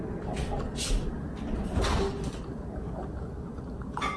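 A few faint knocks, with one louder thump about two seconds in and a sharp click near the end.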